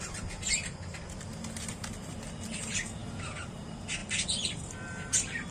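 Caged budgerigars giving short, sharp chirps and squawks: scattered single calls, with a quick cluster about four seconds in.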